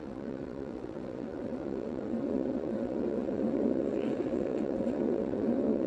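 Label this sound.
aircraft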